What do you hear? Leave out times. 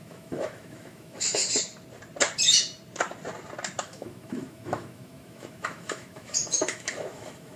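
A clear plastic tub being pushed around a tile floor by puppies: short scraping and knocking runs of plastic on tile, several of them, with small clicks of claws on the tiles between. A faint steady hum sits underneath.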